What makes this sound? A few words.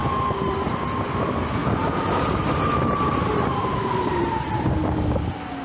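electric scooter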